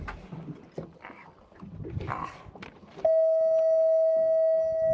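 Irregular knocks and scuffing for about three seconds, then a loud steady tone at one pitch starts suddenly and holds for about two seconds before cutting off.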